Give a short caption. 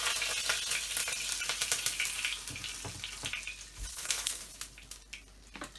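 Bánh xèo (thin rice-flour crepe) sizzling in hot oil in a nonstick wok as it is lifted out with spatulas.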